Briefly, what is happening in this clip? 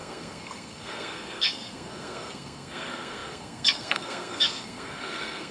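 Birds calling: faint, repeated short notes.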